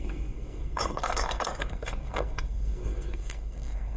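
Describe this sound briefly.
Small metal tools and lock parts clicking and clinking as they are handled on a workbench.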